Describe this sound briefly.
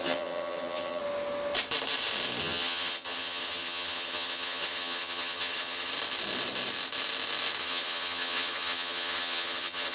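Electric arc welding on sheet steel: the steady crackling hiss of the arc in two runs.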